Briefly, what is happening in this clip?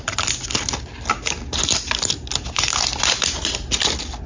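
Toy blind-bag packaging being torn open and crinkled by hand. The rustling and crackling comes in several bursts, with short quieter pauses between them.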